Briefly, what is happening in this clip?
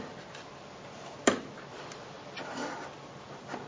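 Scattered small clicks and taps of a side cutter and loose wires being handled on a tabletop.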